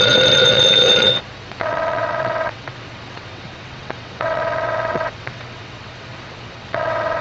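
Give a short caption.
A few clicks.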